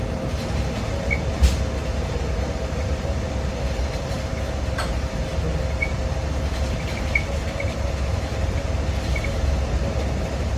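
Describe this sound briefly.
Steady rumble of a moving passenger train heard from inside the car, with a constant hum, a few faint short wheel squeaks and occasional light clicks from the rails.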